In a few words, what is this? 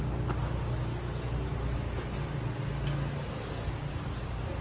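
motor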